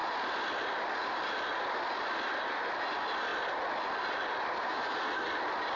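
Empty railroad tank cars of a freight train rolling steadily past close by: the loud, even noise of steel wheels running on the rails.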